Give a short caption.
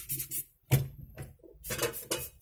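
Small hard parts of a dismantled CCTV bullet camera being handled.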